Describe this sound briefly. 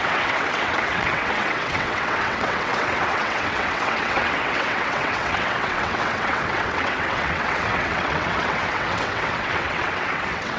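Audience applauding steadily.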